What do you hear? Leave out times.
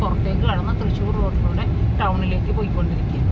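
Steady low rumble of a car's engine and tyres on the road, heard from inside the cabin while driving at speed.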